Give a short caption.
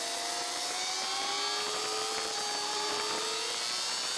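Kawasaki ZZR1400's inline-four engine under hard acceleration.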